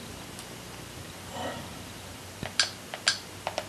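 Buttons clicking as menu selections are pressed to confirm an add-on install. There is a soft rustle midway, then a quick run of about seven clicks in the last second and a half.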